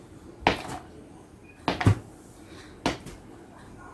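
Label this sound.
ball toy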